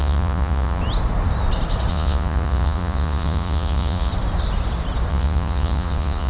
09:29 Berlin Buch, Lietzengraben - wetland ambience. Bird pulling fake fur from the microphone's wind protection.
Deutschland, 16 April 2022